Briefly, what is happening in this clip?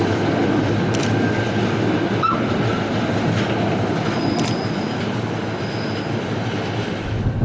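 Bernina Railway train running round a curve: a steady rumble of wheels on rail with thin, high wheel squeals now and then.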